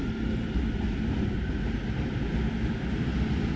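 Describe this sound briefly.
Barcelona Metro train pulling out of the station and running off into the tunnel.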